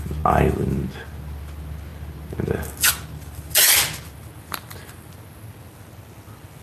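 Tape being pulled and torn from its roll in short rips, the loudest a sharp ripping noise about halfway through.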